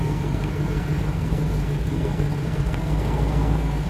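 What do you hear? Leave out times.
Car engines running at low revs as cars roll slowly past in a queue, the nearest a classic Ford Mustang fastback: a steady low rumble.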